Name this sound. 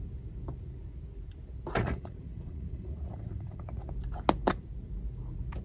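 door locks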